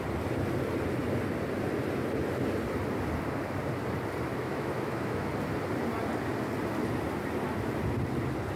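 Steady rush of a muddy flash-flood torrent pouring down a street.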